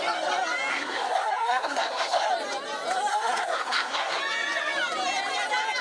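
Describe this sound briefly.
Many people praying aloud at once, their voices overlapping in a continuous loud babble, with some rising and falling calls above it.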